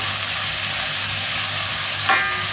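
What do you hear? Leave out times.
Chopped red onions sizzling in hot oil in a pan as they are sautéed, while a spatula stirs them and scrapes against the pan a few times.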